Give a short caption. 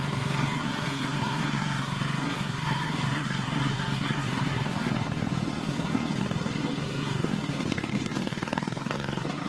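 A small stand-on mini loader's engine runs loud and steady.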